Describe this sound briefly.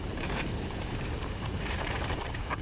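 Wind buffeting the microphone and tyres rumbling on a dirt trail during a mountain-bike descent, with frequent knocks and rattles from the bike over bumps.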